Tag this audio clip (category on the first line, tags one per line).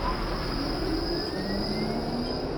Sound effects > Vehicles
vehicle
tramway
transportation